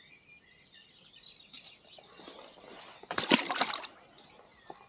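A short burst of water splashing a little past the middle, with a smaller splash earlier and birds chirping in the background.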